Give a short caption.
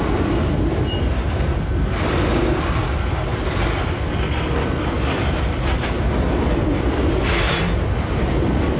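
Freight train of hopper wagons and boxcars rolling past at close range.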